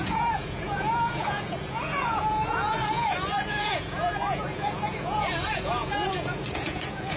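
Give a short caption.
Fishing boat's engine running steadily under a crew of men calling out again and again in short, rising-and-falling shouts.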